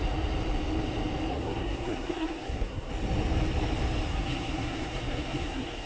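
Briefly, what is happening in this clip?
Wind buffeting the microphone of a bike-mounted action camera while riding, over tyre rolling noise with a steady hum.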